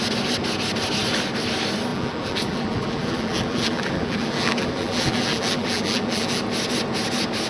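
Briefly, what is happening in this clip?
Scouring sponge's green abrasive side scrubbed rapidly back and forth over a brass door lever and its backplate, a continuous scratchy rubbing.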